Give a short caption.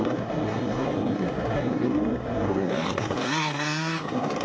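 GasGas MC 65 two-stroke dirt bike engine ridden hard on a trail, its revs climbing and dropping several times as the rider accelerates and shifts.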